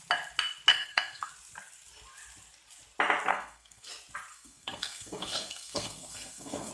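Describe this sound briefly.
Wooden spatula scraping and knocking against a metal wok as rice is stir-fried, over a light frying sizzle.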